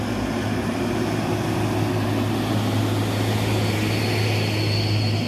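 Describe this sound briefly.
Heavy diesel truck engine running with a low, steady drone on a steep climb.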